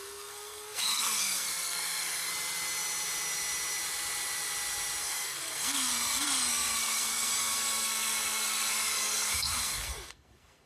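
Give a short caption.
18-volt Black & Decker Firestorm cordless drill boring a pivot hole through a small metal part held in a vise.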